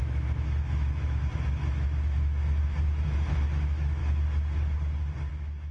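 Viper SD4 light aircraft in flight heard from inside the cockpit: its engine and propeller give a steady low drone under the rush of airflow. The sound fades out near the end.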